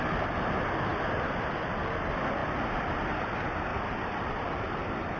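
Small waves breaking and washing up onto a sandy beach: a steady rushing noise with no distinct events.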